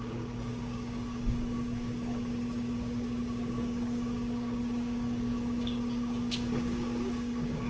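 A steady low electrical hum, with a soft thump about one and a half seconds in and one sharp click about two-thirds of the way through, as a small folding knife is handled and its blade opened.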